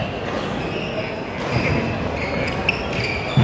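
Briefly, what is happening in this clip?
Badminton rally: rackets sharply striking the shuttlecock and sneakers squeaking on the hardwood gym floor.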